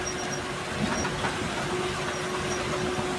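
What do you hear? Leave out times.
Eicher truck's diesel engine and road noise heard from inside the cab while running downhill at speed, a steady rumble with a faint steady hum.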